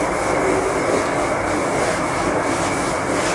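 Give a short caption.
Marker writing being wiped off a whiteboard by hand: faint, repeated rubbing strokes over a steady hiss.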